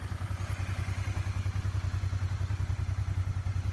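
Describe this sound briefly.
Honda XL650V Transalp's V-twin engine idling steadily.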